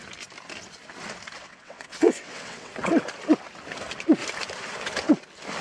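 Hands pushing through water hyacinth stems and wet mud, rustling and squelching. From about the middle, five short calls, each dropping in pitch, come roughly a second apart and are louder than the rustling.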